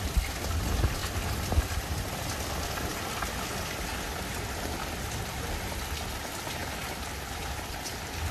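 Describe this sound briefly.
Steady rain falling as a storm sets in, with wind starting to blow and a low rumble of wind on the microphone.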